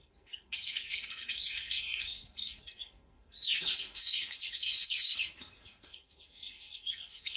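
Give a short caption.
Brown-eared bulbuls calling.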